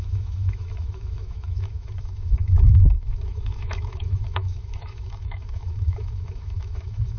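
A nesting tit shifting about on its nest inside a wooden nest box: low rumbling scuffs of its body against the nest material, a heavier thump about two and a half seconds in, then a few faint scratchy clicks.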